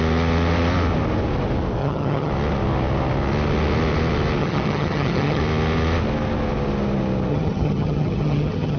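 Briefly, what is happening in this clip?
Outlaw dirt kart engines at race speed. The engine note climbs.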